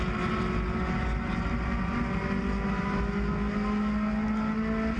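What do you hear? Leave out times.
Four-cylinder UCAR race car engine at racing speed, heard from on board. Its pitch climbs slowly along each straight.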